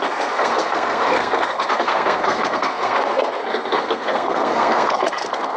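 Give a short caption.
Log flume lift hill: the chain drive hauling the boat up the ramp, rattling and clacking steadily with a rapid run of clicks.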